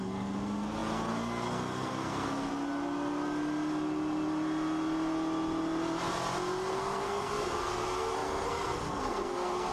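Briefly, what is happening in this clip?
Ford Mustang Trans-Am race car's V8 engine at racing speed, heard from inside the cabin.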